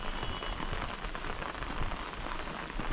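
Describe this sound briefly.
Steady rain falling.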